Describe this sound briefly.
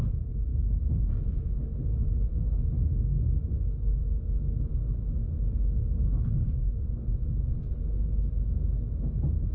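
Avanti West Coast Pendolino electric train running, heard from inside the carriage: a steady low rumble with scattered clicks and knocks from the wheels crossing rail joints and points.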